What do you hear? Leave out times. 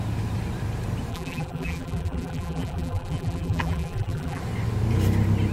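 Lions feeding on a kudu carcass, with sparse clicks and scattered bird chirps over a steady low hum.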